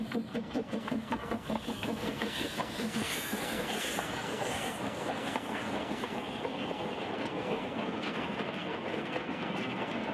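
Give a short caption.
Narrow-gauge steam locomotives at work hauling trains of slate wagons: a steady beat of exhaust with the wagons clattering over the rail joints, growing louder as the first train approaches.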